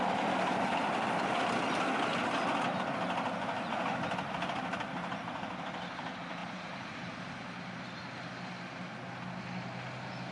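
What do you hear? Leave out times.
Heavy truck driving past: its engine climbs in pitch as it comes on.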